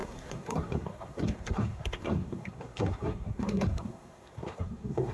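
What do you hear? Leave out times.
Irregular knocks and thumps on a small boat.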